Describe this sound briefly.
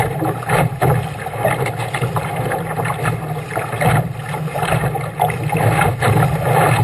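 Water rushing and splashing along the hull of a small sailing dinghy under way, with wind buffeting the microphone.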